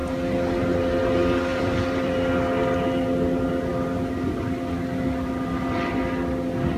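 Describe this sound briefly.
Steady mechanical hum holding several even tones without change, over a low rumble.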